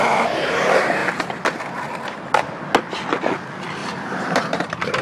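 Skateboard wheels rolling on concrete, with several sharp clacks of the board striking the ground, the loudest about two and a half seconds in. The sound cuts off suddenly just before the end.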